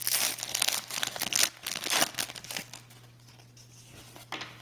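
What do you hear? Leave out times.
Trading-card pack wrapper crinkling and tearing, with cards being handled, in two long stretches of dense crackling and quieter rustling between them. A low steady hum runs underneath.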